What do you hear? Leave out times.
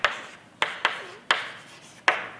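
Handwriting: quick clusters of short scratching strokes as questions are written out, with brief pauses between groups of strokes.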